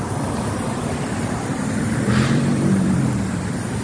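A road vehicle passing on the street: a low engine hum that swells toward the middle and eases off near the end.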